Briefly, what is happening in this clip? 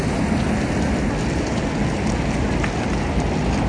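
City street ambience: a steady hum of traffic with wind rumbling on the microphone.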